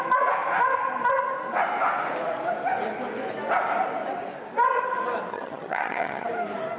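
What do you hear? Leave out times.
An agility dog barking and yipping repeatedly during its run, with a person's voice calling over it.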